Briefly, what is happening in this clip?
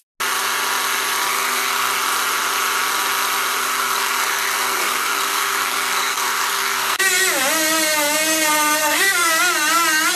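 Chainsaw cutting into a redwood trunk.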